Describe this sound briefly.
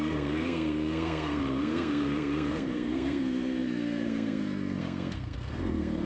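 2019 Husqvarna FC350 motocross bike's four-stroke single-cylinder engine, heard close up on board while being ridden hard around a dirt track. Its pitch repeatedly climbs as the throttle opens and falls away as it is shut off.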